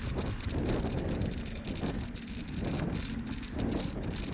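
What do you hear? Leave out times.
Wind rumbling over the microphone of a bicycle on a dirt trail.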